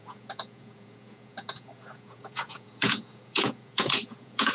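Keys typed on a computer keyboard: a few soft clicks at first, then a quick run of louder keystrokes in the second half.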